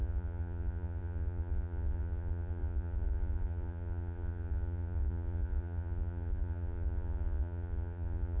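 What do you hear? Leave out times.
Steady low rumble of a car's engine and road noise inside the cabin, picked up by a dashcam microphone, unchanging throughout.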